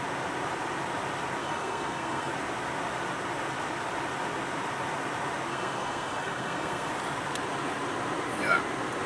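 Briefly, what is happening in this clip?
Steady, unchanging hum and rush inside a stopped car's cabin: the engine idling with the air-conditioning fan blowing.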